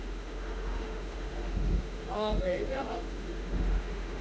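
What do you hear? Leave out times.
Steady engine drone and road rumble of a moving truck, heard from its open back, with voices talking now and then in the background.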